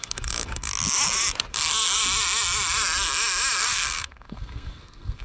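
Fishing reel drag buzzing as a big hooked fish runs and pulls line off, its pitch wavering. It starts in short spurts, runs steadily for a couple of seconds, and stops about four seconds in.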